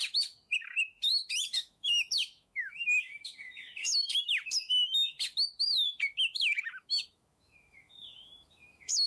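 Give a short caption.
Oriental magpie-robin (kacer) singing.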